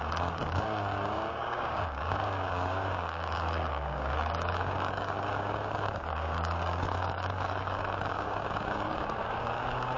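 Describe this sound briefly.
Racing go-kart engine running at speed around a track.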